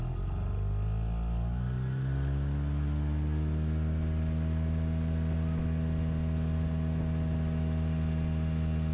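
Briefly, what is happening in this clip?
Nissan Marine 5 (Tohatsu M5) two-stroke outboard motor running.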